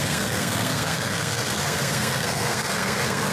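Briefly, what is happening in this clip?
Many demolition derby cars' engines running and revving at once, loud and continuous, with pitches rising and falling as the cars accelerate, and a few sharp bangs now and then.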